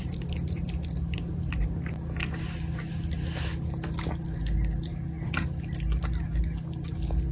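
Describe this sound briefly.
A cat chewing wet shredded cat food from a plate: a running series of small wet clicks and smacks, over a faint steady low hum.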